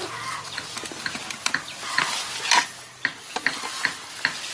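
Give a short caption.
Sharp metallic clicks and knocks of a steel rod and hand tool working against a small single-cylinder engine block.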